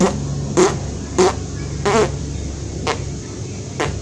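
A man forcing about five short puffs of air out through pursed lips, each a brief pop, with the gaps between them widening. It is reverse packing: the throat is used as a pump to push out air still left after a full exhale.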